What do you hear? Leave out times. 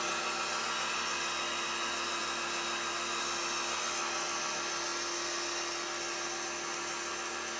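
TEANDE 1800 W electric pressure washer's motor and pump running with a steady hum and the hiss of the spray while it siphons soap through the black soap tip; it sounds almost like it is cavitating, as if still trying to build pressure.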